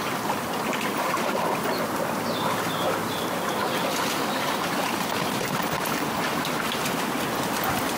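A dog's paws splashing and stepping through a shallow, muddy stream, faint at first, with a quick run of splashes about five seconds in. Faint bird calls sound early on.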